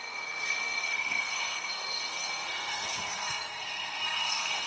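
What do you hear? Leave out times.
Two-seat F/A-18D Hornet's twin General Electric F404 turbofan engines whining as the jet rolls out on the runway after landing.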